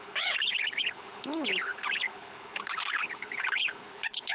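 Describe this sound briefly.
Pet budgerigar chattering in a steady stream of quick warbled chirps and squeaks.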